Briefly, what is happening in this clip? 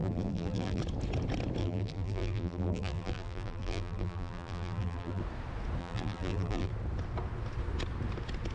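Wind buffeting the microphone of a camera riding along on a moving bicycle: a steady low rumble, broken by many small sharp clicks and rattles.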